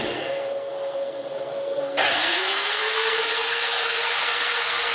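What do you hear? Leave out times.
Spindle motor of a homemade CNC router drilling holes for shelves.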